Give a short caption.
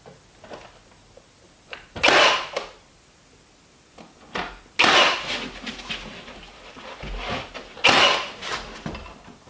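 A cordless nail gun firing nails into wooden window trim.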